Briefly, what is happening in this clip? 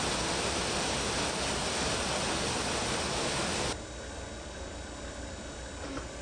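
Water gushing through the sluices of a canal lock's upper gate and filling the lock chamber: a loud, steady rush.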